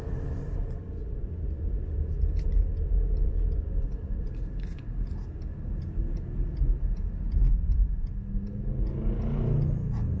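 City street traffic under a heavy, uneven low rumble, with a vehicle passing and swelling up about eight and a half seconds in.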